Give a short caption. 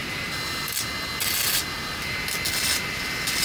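Stick welding arc crackling in many short bursts as tack welds are struck on square metal tubing, each burst starting and stopping abruptly. A faint steady high tone runs underneath.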